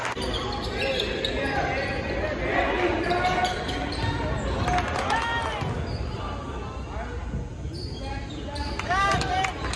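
Basketball game sounds in a gym: a ball bouncing on the hardwood floor, sneakers squeaking a few times, and voices of players and spectators echoing in the hall.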